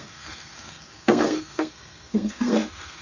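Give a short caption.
Steel spoon stirring whole dried red chillies, garlic and ginger frying slowly in oil in a pan over low heat: a handful of short irregular scrapes and rustles over a faint sizzle.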